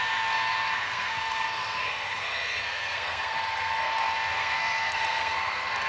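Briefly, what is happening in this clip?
Ilyushin Il-62MGr's four rear-mounted Soloviev D-30KU turbofans running at low power as the jet rolls slowly along the runway: a steady whine with two high tones over a low rumble, swelling and easing slightly.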